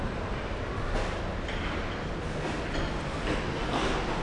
Mannheim Hauptbahnhof, Deutschland - main station walking
ideling at Mannheim Haupbahnhof, waiting for a connecting train to Salzburg, strolling around shopiing areas, pedestrian underpass and so on
(Sony PCM D50, Primo EM172)